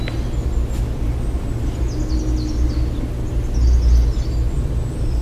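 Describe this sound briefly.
Background ambience.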